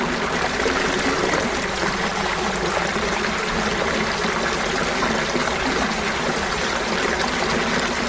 Brussels, Kinsendael natural reserve, along the Groelstbeek river
Groelstbeek river near the big stone.
SD-702, Me-64, random position.